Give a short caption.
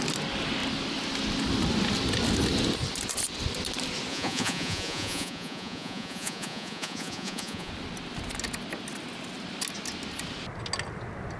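Hand tools and metal parts clinking and clicking now and then over a faint background hiss, as a car's transmission is being taken apart and removed.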